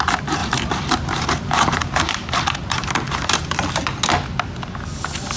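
Scissors snipping through a heat-sealed foil moisture-barrier bag, with quick clicks and foil crinkling. About four and a half seconds in, a steady hiss as air rushes into the sealed bag when it is opened.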